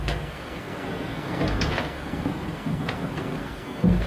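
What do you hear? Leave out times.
Wind gusting across the microphone: a low rumble with irregular rustling and scraping noises that swell and fade.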